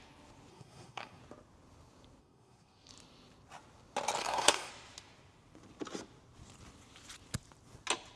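Scattered light clicks and taps of a hand tool working at a lower control arm bolt on the car's underside, with one brief, louder noisy rush about three and a half seconds in.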